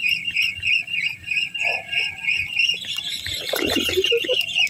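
A steady chorus of high-pitched insect chirps, pulsing about four or five times a second, with a few faint low sounds about four seconds in.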